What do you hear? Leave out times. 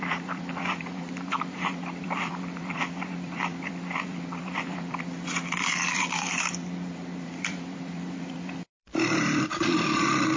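A rabbit crunching and chewing fresh grass in quick, crisp bites over a steady low hum.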